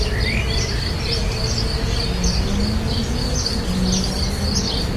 Rue de Vars, Chindrieux, France - Rallye lointain
Dans la campagne à Chindrieux, la cloche sonne, grillons, oiseaux et rallye de Chautagne en arrière plan.